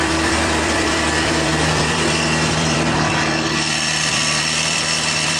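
Freshly rebuilt Mazda 12A two-rotor rotary engine idling steadily on the choke, cold, shortly after start-up.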